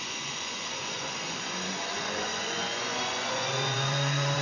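Small steam turbine, a turbo impeller driving a small DC motor as generator, spinning up with a whine that rises steadily in pitch from about two seconds in. Under it runs a steady rushing hiss of steam and the propane turkey-cooker burner.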